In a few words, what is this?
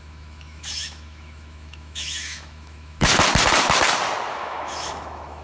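handgun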